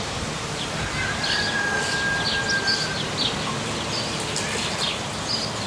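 Birds chirping, many short high calls, over a steady outdoor background rumble, with one long steady whistle lasting about two seconds starting about a second in.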